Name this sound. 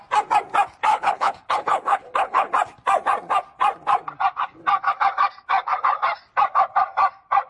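fowl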